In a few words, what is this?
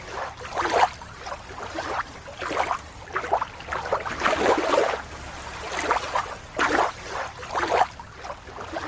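water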